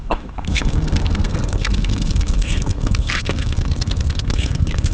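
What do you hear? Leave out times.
Close-miked chewing of a mouthful of saucy pasta.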